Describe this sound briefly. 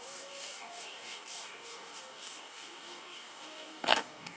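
A hand tool rubbing and scraping over the surface of a cement baluster in short repeated strokes, with birds chirping in the background.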